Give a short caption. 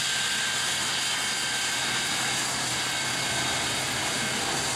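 Saab 37 Viggen's Volvo RM8 turbofan running at taxi power as the jet rolls along the runway.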